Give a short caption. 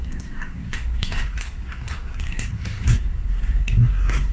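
Plastic packet of fishing tackle being torn open and handled.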